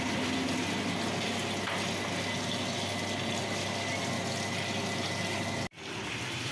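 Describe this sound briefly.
Spiral dough mixer running with a steady motor hum as its hook churns wet flour dough, while a stream of water splashes into the steel bowl.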